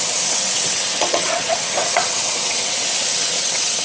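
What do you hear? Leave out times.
Leeks braising in olive oil sizzling steadily in a skillet.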